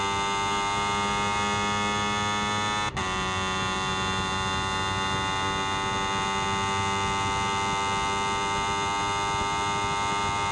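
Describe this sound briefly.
Onboard sound of a single-seater formula race car's engine at high revs.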